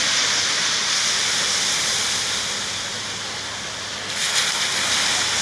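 Small waves breaking and washing up a sandy beach, a steady hiss of surf that eases about three and a half seconds in and swells again just after.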